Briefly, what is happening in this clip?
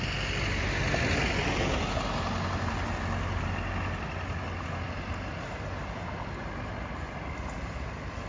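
City street traffic: a steady low rumble.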